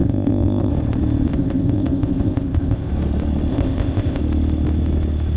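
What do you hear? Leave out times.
Small dual-sport motorcycle engine running under way, heard from the rider's seat, its note stepping up and down in pitch several times through the gears.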